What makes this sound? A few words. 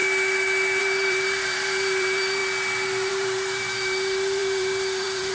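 carpet cleaning machine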